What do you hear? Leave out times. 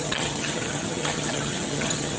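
Wet clothes being scrubbed and wrung by hand in a basin of water: irregular squelching and small splashes of wet fabric.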